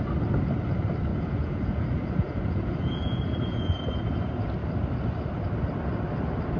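Steady low outdoor background rumble with a constant hiss. A thin, slightly falling whistle-like tone lasts about a second, about three seconds in.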